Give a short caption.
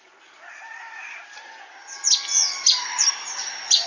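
Chickens clucking and calling, with short bird-like chirps, over a steady high hiss.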